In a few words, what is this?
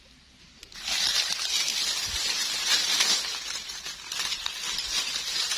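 dry leaves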